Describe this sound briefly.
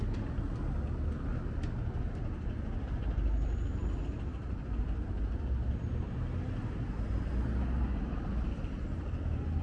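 Steady low rumble of city street traffic.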